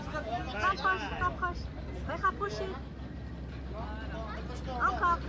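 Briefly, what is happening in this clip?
Several people's voices talking and exclaiming in short bursts, over a steady low hum.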